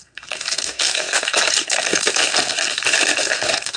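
A foil soccer trading-card pack being opened by hand, its wrapper crinkling and tearing in a dense run of crackle that starts about half a second in and stops near the end.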